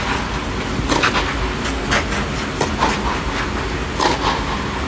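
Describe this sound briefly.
A tennis rally.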